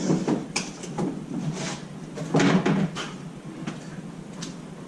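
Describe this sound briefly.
Workshop handling noises: knocks and rattling of parts or tools being moved about.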